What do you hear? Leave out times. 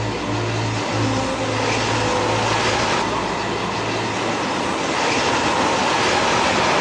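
Electric ÖBB train passing close at speed.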